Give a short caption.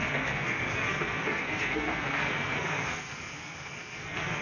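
Automatic rigid-box forming machine running.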